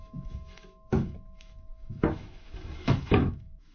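Wooden knocks and thunks of a plywood sheet being handled and set down on a wooden workbench: a few separate knocks, the loudest a quick pair near the end.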